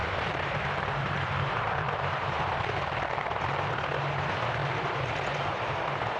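Boeing AH-64 Apache attack helicopter hovering just above the ground, its rotors and twin turboshaft engines running steadily.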